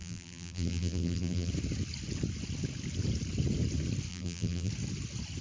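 Wind buffeting the microphone: an uneven low rumble that gets louder about a second in, over a faint steady hiss.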